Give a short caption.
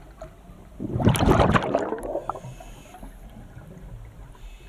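Scuba diver breathing underwater through an open-circuit regulator.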